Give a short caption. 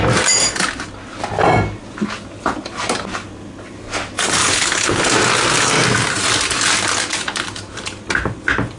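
Knife sawing through the crisp baked crust of a banana pie, with the parchment paper around it crinkling as it is handled: an irregular run of crunches, crackles and scrapes, louder in a few stretches.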